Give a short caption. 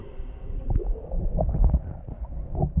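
Swimming-pool water sloshing and gurgling against a GoPro held underwater, muffled, with scattered low knocks and clicks.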